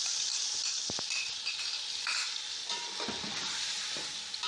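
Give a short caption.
Chicken pieces sizzling in hot oil after a yogurt, green-chilli and ginger-garlic-water mixture has been poured over them, frying off its water. A spoon stirs in the pan with scattered clicks and scrapes.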